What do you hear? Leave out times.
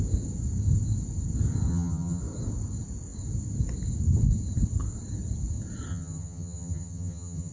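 Steady high-pitched night chorus of crickets, over a continuous low rumble with a few dull thumps.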